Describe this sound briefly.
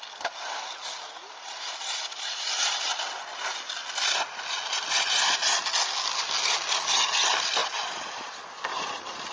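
Brushless-converted Team Associated RC8B 1/8 off-road buggy running on a dirt track.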